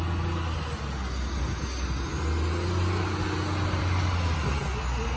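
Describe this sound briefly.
Heavy diesel engine of a wheel loader running close by.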